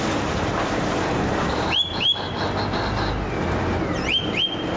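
A river boat's signal whistle blown in two quick double blasts, short and shrill, about two seconds in and again about two seconds later. Under them runs the steady sound of the boat's engine and churning water as it docks. Whistle blasts like these are the crew's signals to the pilot for docking manoeuvres.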